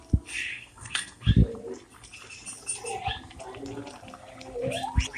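Several sharp knocks from kitchenware being handled, the loudest about one and a half seconds in, over short chirping and squawking animal calls.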